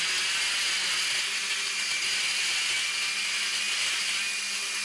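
Countertop blender running steadily at speed, blending fruit and ice into a smoothie: a loud, even motor whir with a constant hum underneath.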